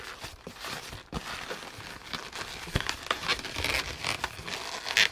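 Inflated latex modelling balloon (a 160) being folded and twisted by hand: irregular rubbing, squeaking and crinkling of latex against itself and the fingers, with scattered sharp clicks.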